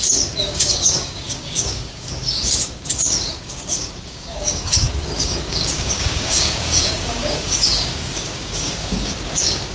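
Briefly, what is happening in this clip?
House sparrow nestlings begging as an adult feeds them at the nest hole.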